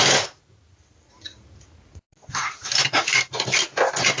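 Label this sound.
Lego bricks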